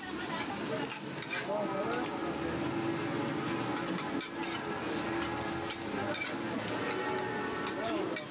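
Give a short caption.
Eggs and fish pieces frying on a large iron tawa with a steady sizzle. A spatula scrapes and clicks repeatedly against the griddle as the eggs are broken up and stirred into a scramble.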